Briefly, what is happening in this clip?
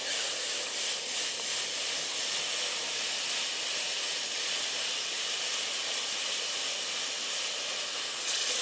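Hot 4140 steel block quenched in a bucket of water for hardening.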